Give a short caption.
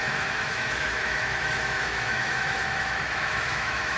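Model railway trains running on the layout.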